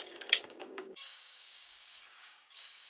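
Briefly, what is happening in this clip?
Sharp wooden knocks and clacks of pieces being handled and set down.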